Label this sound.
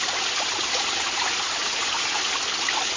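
campfire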